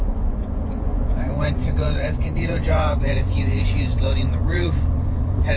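Steady low rumble of road and engine noise inside a moving pickup truck's cabin, with a man's voice heard over it on and off.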